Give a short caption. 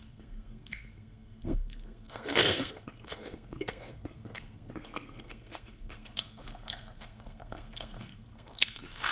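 Close-miked chewing and biting of deep-fried puri with dahi bhalla: wet mouth sounds and crisp crunches.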